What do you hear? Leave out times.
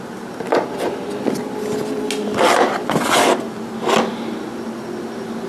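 Hands handling and turning over a small cardboard product box: a few light knocks and taps against it.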